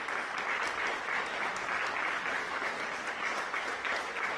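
Audience applauding, many hands clapping steadily; the applause fades out at the very end.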